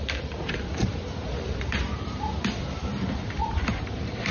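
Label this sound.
helmet vent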